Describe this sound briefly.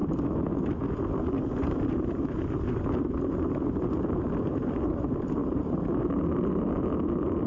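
Steady wind noise rushing over the microphone of a camera riding along on a road bicycle.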